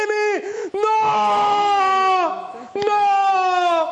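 A man's drawn-out cries of dismay: three long held vocal wails, the middle one longest, each sliding down in pitch as it ends.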